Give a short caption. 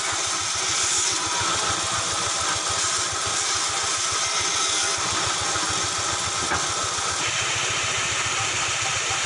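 Band saw running steadily, its blade cutting a curved profile through a thick wooden board.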